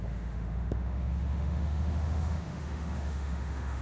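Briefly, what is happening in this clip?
Heavy four-wheel-drive military truck's diesel engine running under load as it crawls through muddy off-road ruts.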